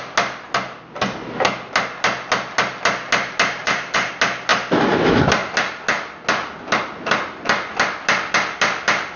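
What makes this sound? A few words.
forging hammer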